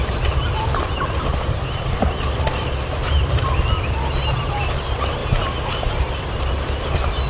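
Birds chirping and calling in many short, scattered notes, with a few footsteps.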